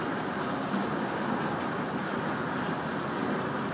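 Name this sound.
ship launch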